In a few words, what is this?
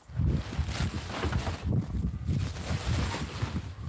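wind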